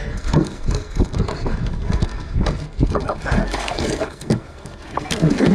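Knocks, rubbing and scuffs from a stand-up paddle board being carried and handled, heard through the board-mounted camera. A louder knock comes near the end as the board is set down on sand with the paddle laid on its deck.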